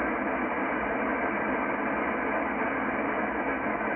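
Steady shortwave static hiss from a Yaesu FTdx10 transceiver tuned in upper sideband mode, sweeping across the 19-metre band, with its sound cut off above the receiver's audio bandwidth.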